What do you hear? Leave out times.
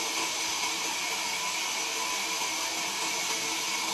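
A machine running steadily: an even whir and hiss with a few constant tones, never changing.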